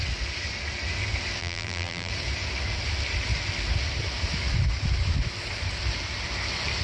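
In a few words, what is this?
wind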